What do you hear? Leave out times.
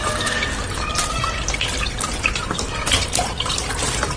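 Water dripping and trickling irregularly from a cloth filter full of burned, crushed phone circuit boards into a bucket below, as rinse water washes the aqua regia solution out of them.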